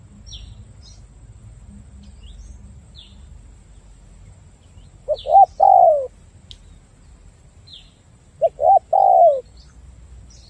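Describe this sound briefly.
Spotted dove cooing.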